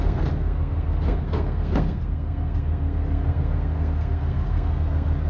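Diesel engine idling with a steady low drone. A few short knocks and clicks come in the first two seconds.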